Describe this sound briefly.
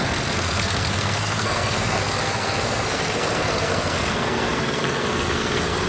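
Old diesel tractor engines running steadily as the tractors drive slowly past one after another, first a Fendt Dieselross. The sound changes abruptly a few times as one tractor gives way to the next.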